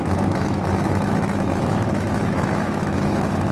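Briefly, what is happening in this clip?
Supercharged funny car engine idling loudly and steadily during a pit warm-up.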